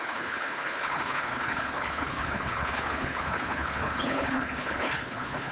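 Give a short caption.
Ford LNT8000 roll-off truck's engine running steadily.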